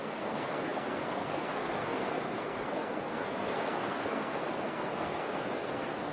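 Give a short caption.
Whitewater rapids rushing: a steady, unbroken sound of churning river water.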